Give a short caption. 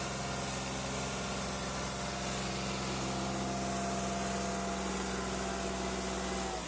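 New Holland 3600-2 tractor's three-cylinder diesel engine running steadily at high revs, straining to pull a fully loaded trolley through soft sand.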